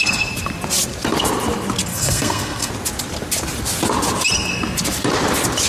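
Tennis rally on an indoor hard court: sharp pops of the ball off the racquets and the court, about one every second or so, with a few short high squeaks of shoes on the court.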